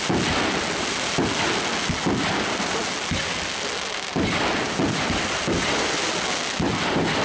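Fireworks display: aerial shells bursting with sharp bangs, roughly one a second at uneven spacing, over a continuous crackling hiss.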